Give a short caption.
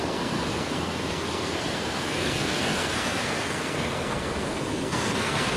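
Ocean surf breaking and washing in foamy whitewater around the shoreline, a steady rushing wash whose tone shifts abruptly a couple of times.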